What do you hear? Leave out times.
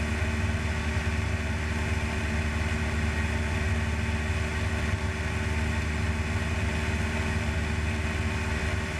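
Piston engine and propeller of a light aircraft droning steadily in level cruise flight, with an even, unchanging pitch.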